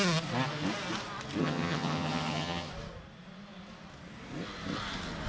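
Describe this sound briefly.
Youth dirt bike engines revving up and down as bikes pass one after another.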